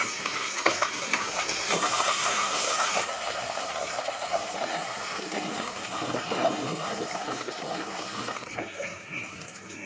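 Chicken curry gravy simmering and bubbling in a pot, a steady watery crackle, with a wooden spoon stirring through it at the start. It gets quieter about eight and a half seconds in.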